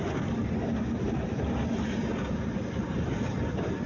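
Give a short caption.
Steady rumble of a moving vehicle travelling along a concrete highway, engine and road noise, with a few faint ticks.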